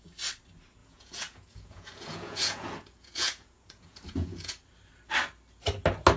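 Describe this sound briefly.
Plastic M16 handguard being fitted onto the rifle's upper: irregular clicks, knocks and scraping of hard plastic against the receiver parts.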